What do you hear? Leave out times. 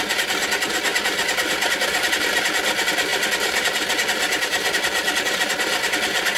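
Electric pottery wheel's motor running at a steady speed, a steady whine with several fixed tones.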